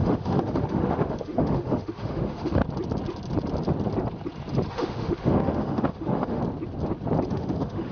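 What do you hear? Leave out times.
Wind buffeting the microphone on a moving horse-drawn cart, with the cart's irregular rattling and knocking as it jolts along a dirt track.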